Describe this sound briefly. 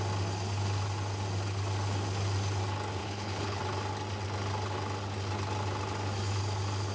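Myford ML7 lathe starting up and running steadily with a low motor hum while a light skim cut is taken along a test bar.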